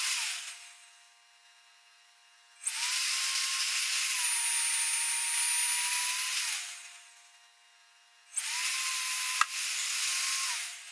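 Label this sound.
magnetic drill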